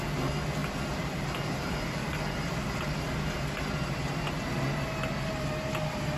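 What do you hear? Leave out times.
Kubota tractor's diesel engine running steadily with a front-mounted snowblower attached, with a faint whine that slides up and down in pitch.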